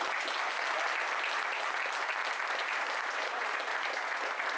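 Audience applauding, many hands clapping together. It starts all at once and holds steady.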